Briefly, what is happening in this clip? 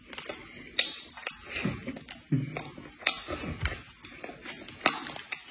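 Two people eating at a table: chopsticks clicking against plates and a noodle cup, with chewing and the slurping of noodles, in an irregular scatter of small taps and mouth sounds.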